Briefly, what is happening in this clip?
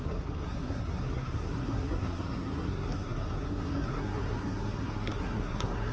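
Cruiser motorcycle engine running steadily at road speed, heard from the rider's seat with wind rushing over the microphone.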